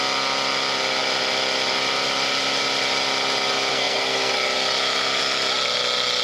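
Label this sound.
fire pump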